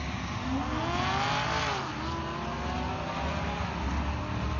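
Drag-racing car accelerating hard down the strip, its engine note climbing in pitch, dropping once at a gear shift about two seconds in, then climbing again.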